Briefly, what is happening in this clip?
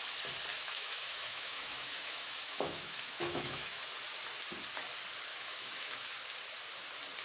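Chopped onions sizzling in olive oil in a nonstick kadai, a steady frying hiss, with a few knocks and scrapes of a wooden spatula stirring them in the pan.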